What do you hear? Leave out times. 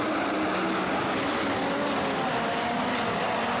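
Midget speedway race car engines running loud on the track, their pitch wavering up and down as the cars lap.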